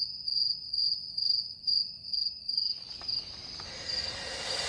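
Cricket chirping about twice a second, a high steady trill that fades out about three seconds in. A swell of noise rises in its place.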